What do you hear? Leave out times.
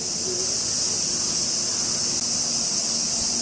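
A steady, high-pitched chorus of summer insects, unbroken throughout.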